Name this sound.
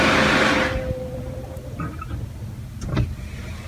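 car wash spray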